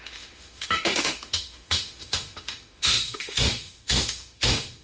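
Hatchet striking a microwave's small fan motor as it is knocked apart for scrap. The blows are sharp, a few scattered ones about half a second in, then a steady run of about two a second.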